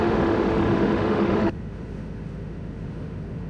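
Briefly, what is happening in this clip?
Hitachi Zaxis 280 excavator's diesel engine being started.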